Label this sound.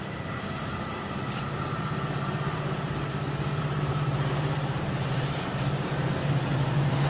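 freight train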